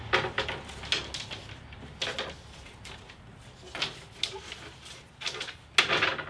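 Thin cedar boat-building strips clattering against one another and on the saw table as a bundle of them is handled and their ends evened up: an irregular series of sharp wooden clacks, some in quick clusters.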